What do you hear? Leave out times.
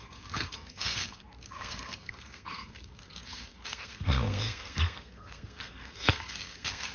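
Two dogs play-wrestling on a plush dog bed.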